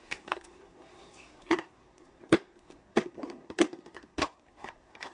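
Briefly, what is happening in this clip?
Plastic VHS clamshell cases and a videocassette being handled: an irregular string of sharp plastic clicks and clacks as the cases are gripped, opened and set down.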